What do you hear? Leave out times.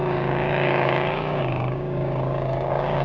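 Toyota Land Cruiser ute engine working at full throttle up a soft sand dune track, its revs wavering up and down as the tyres dig and slip, fading slowly as it pulls away.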